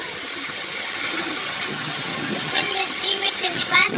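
A steady rushing noise, with short high-pitched voices calling out several times in the second half.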